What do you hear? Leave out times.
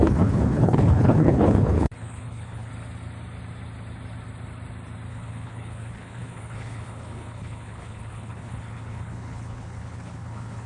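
Wind buffeting the microphone on a moving motorcycle, with the engine running underneath.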